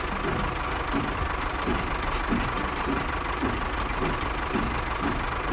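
Toy train running along plastic track: a steady mechanical rumble with a regular knock about two to three times a second.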